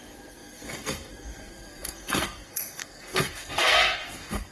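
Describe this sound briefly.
Fingers poking and squishing thick slime in a glass bowl: irregular wet squelches and pops.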